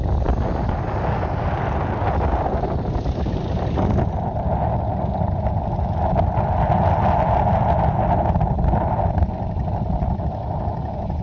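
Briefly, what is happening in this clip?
Utility ATV engines running.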